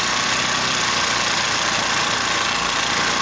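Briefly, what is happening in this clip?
Ride noise from a moving vehicle: a steady rush of road and wind noise.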